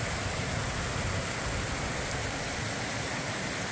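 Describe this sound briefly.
Waterfall rushing steadily, white water cascading down rock ledges into a gorge.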